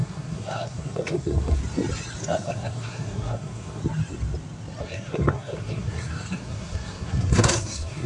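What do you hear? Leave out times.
Engine and road noise of a moving van heard from inside the cabin.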